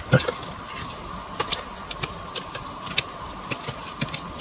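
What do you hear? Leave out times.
Scattered light clicks and taps of small parts and screws being handled while a cassette deck's front panel is reassembled.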